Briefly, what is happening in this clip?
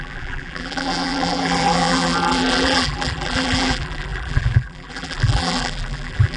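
Several 85cc-class motocross bikes racing, their engine notes climbing and dropping back again and again as the riders open the throttle and shift gears.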